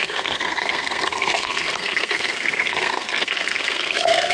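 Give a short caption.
Heavy rain falling, a dense steady rushing hiss.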